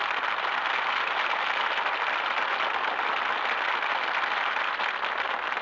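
Studio audience applauding steadily, heard on a 1940s radio broadcast recording.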